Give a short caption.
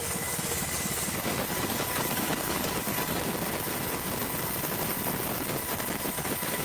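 Helicopter engine and rotor noise heard from aboard the aircraft: a steady, even drone with a high whine on top.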